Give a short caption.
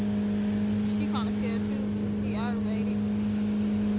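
Motorboat engine running at a steady cruising speed, a constant low drone.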